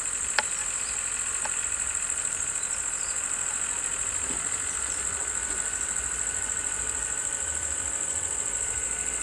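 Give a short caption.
Low, steady running of an idling bus engine under a constant high-pitched insect drone.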